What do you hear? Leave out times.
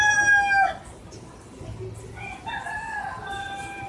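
A rooster crowing.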